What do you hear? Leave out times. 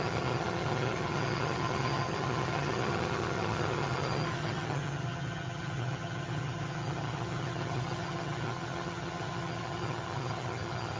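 Mercedes-Benz S-Class engine just started and idling steadily.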